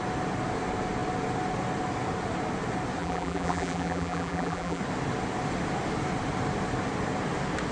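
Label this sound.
fan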